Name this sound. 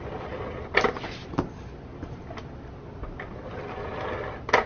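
tape runner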